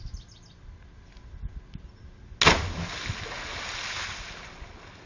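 A person jumping off a rock cliff hits the lake about two and a half seconds in with one sharp, loud splash. The sound of spray falling back onto the water trails off over the next two seconds.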